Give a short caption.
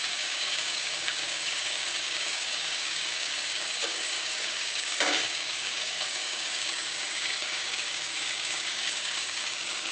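Chopped onions and tomatoes sizzling steadily in hot oil in a kadhai.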